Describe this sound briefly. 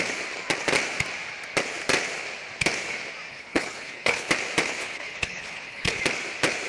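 Aerial fireworks going off in quick succession.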